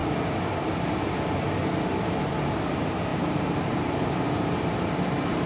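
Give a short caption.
MTR M-Train doors closing.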